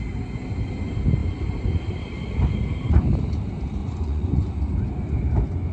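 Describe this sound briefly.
Iyo Railway Moha 5000 low-floor tram pulling away and passing close by. Its Toshiba IGBT VVVF inverter gives a steady high whine.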